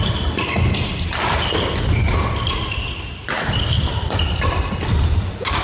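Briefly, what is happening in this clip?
Badminton doubles rally: sharp cracks of rackets striking the shuttlecock, with thuds of footsteps and short high shoe squeaks on the wooden gym floor.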